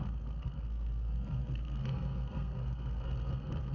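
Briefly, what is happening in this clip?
Wind noise and tyre rumble picked up by a bicycle-mounted action camera riding at race speed in a bunch of road bikes. The sound is loud and unbroken, with a low, steady hum beneath it.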